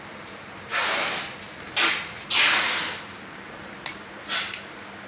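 Sheet-metal door and toggle latch of an electric sanitary napkin incinerator worked by hand. There are three short scraping rushes of metal moving against metal, then a few light clicks of the latch near the end.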